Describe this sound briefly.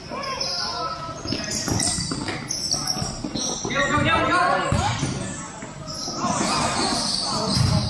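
A futsal ball being kicked and bouncing on a plastic sport-tile court in a large echoing hall, with players' indistinct shouts and calls throughout.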